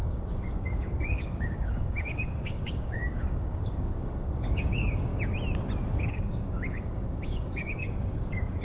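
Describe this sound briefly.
Small birds chirping in short, repeated calls over a steady low background rumble.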